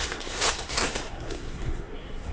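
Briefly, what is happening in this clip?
A trading-card pack wrapper being torn open and handled, crinkling in several short bursts.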